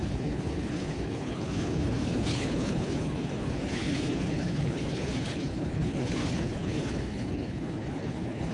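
Hurricane-force wind blowing steadily with driving rain, buffeting the microphone, with several gusts swelling and fading.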